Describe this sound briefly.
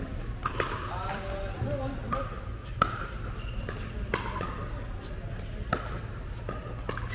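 Pickleball paddles hitting a hollow plastic ball, a dozen or so sharp, irregular pops through a rally, with the ball bouncing on the court. Each pop rings briefly in the large indoor hall, over voices in the background.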